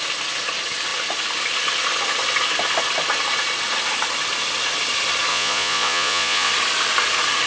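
Fish fillets dredged in flour deep-frying in hot vegetable oil: a steady sizzle with scattered small pops and crackles.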